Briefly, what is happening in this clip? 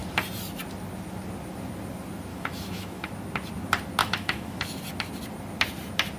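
Chalk writing on a chalkboard: sharp, irregular taps and short scrapes as an equation is written, over a low steady hum.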